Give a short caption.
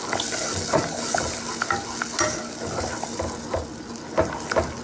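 Wooden spoon stirring melted butter and minced garlic in a saucepan on the stove: the butter and garlic sizzle lightly while the spoon scrapes and taps against the pot.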